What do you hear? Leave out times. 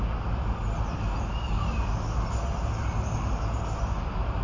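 Steady outdoor background noise with a low rumble, and faint bird chirps scattered throughout.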